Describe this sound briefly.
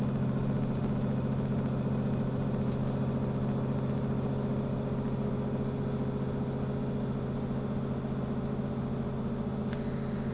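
Mercedes-Benz Citaro Facelift city bus engine idling steadily while the bus stands at a stop.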